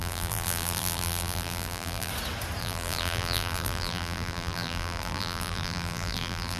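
Baby poultry peeping: short, high peeps that fall in pitch, about two a second, over a steady low rumble.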